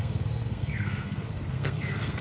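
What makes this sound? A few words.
animal call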